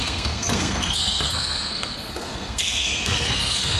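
Basketball shoes squeaking on a hardwood court as players run and cut, a string of short high squeaks, with the thud of a basketball being dribbled.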